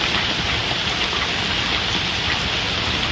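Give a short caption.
Steady rain hissing down in a thunderstorm, with scattered raindrop ticks.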